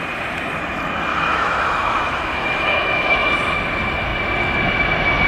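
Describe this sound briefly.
McDonnell Douglas DC-10-30's three General Electric CF6-50 turbofans running loud as the jet touches down and rolls out.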